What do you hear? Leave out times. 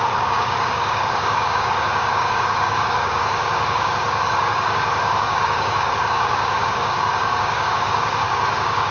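2014 Yamaha V Star 250's small air-cooled V-twin engine idling steadily, just after being started.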